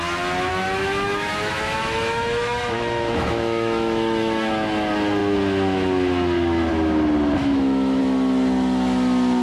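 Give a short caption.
BMW S1000RR-based superbike's inline-four engine running under load on a chassis dyno.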